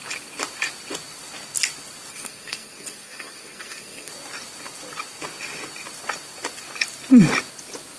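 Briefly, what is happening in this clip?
Close-miked eating sounds: crisp crunching bites and chewing of raw leafy greens and food, with many small sharp mouth clicks throughout.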